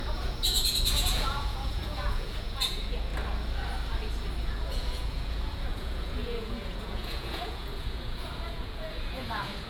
Zhongxing Rd., Jincheng Township - Walking in the Street
Walking in the Street, Traffic Sound